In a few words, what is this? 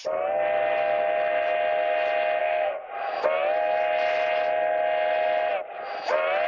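steam whistle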